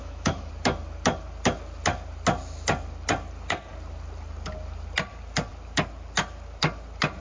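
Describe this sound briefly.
Hand hammer striking a makeshift iron pin in an excavator's bucket linkage, driving it home.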